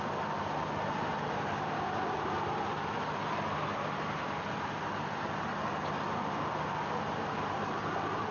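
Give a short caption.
Road traffic on a multi-lane city street.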